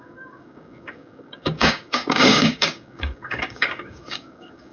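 Designer paper being cut and handled: a sharp click, a short scratchy cut lasting under a second, then several light clicks and rustles of paper.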